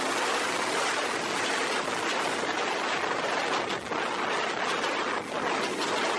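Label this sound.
race truck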